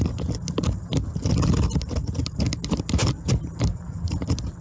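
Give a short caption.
Bicycle rolling over a bumpy dirt track: tyres crunching on the dirt and the bike rattling with a dense, irregular run of clicks over a low rumble.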